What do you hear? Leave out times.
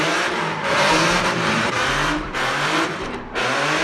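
A drift car's engine revving hard up and down over and over, with tires squealing and skidding as it slides.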